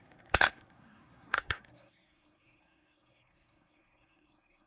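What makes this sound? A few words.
crickets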